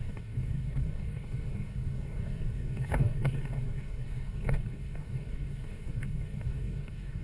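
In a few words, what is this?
SUV engine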